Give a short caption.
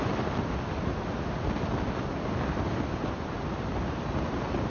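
Wind buffeting the microphone, a loud, gusting rumble with a rushing hiss.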